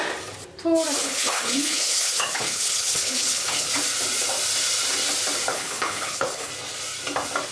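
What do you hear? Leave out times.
Wooden spatula stirring and scraping potatoes and spices frying in oil in a pressure cooker pan, with sizzling.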